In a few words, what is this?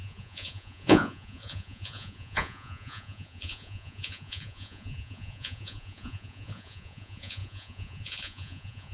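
mouse click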